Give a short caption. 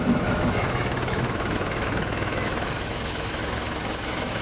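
Small diesel shunting locomotive of the 'Sik' type, fitted with a crane, its engine running with a steady knocking beat as it moves slowly along the track.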